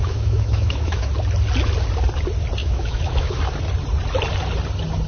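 River water washing along a rocky shore, with a steady low rumble underneath and a few faint ticks.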